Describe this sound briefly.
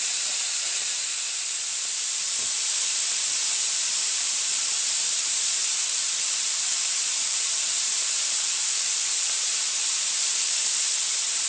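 Narrow-gauge steam locomotive letting off steam: a loud, steady hiss.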